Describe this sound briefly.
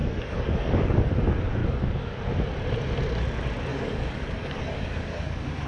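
Wind rumbling on the microphone of a camera riding along on a bicycle, mixed with road and traffic noise.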